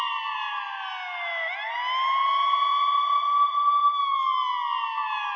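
Ambulance siren wailing, processed to sound as if heard underwater. A held high tone slides slowly down, sweeps quickly back up about one and a half seconds in, holds, then slides slowly down again near the end.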